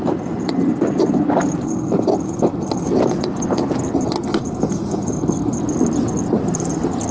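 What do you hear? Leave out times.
Several leashed chihuahuas walking on asphalt: irregular light clicks and patter of claws on the pavement, with metal leash clips and harness rings jingling.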